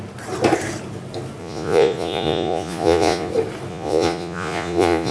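Steel spoon scraping and knocking against a steel kadhai as it stirs thick, stiffening semolina dough, about two strokes a second, a few with a brief metallic ring.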